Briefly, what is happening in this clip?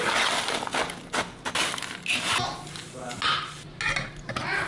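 Crunchy homemade granola being scooped with a metal spoon from a metal baking sheet and tipped into a large glass jar. Dry clusters rustle and pour, with sharp clinks of metal on metal and glass.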